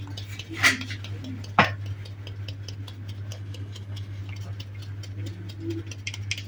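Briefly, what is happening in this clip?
Green plastic mesh sieve being tapped and shaken to sift flour into a mixing bowl: a rapid run of light ticks.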